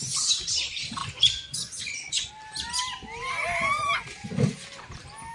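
Troop of rhesus macaques squealing: many short, arching, high calls that overlap and crowd together around the middle. Scattered clicks and rustling come from the monkeys scrambling and tearing at maize cobs.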